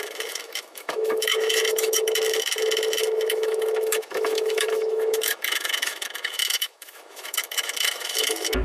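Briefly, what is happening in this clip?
Screws being driven by hand with a screwdriver into the treadmill deck's suspension mounts: spells of clicking and scraping metal on plastic and wood.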